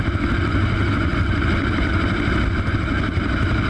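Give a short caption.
Engine of a small snow-plowing vehicle running steadily as it pushes its plow blade through snow, breaking off briefly a few times.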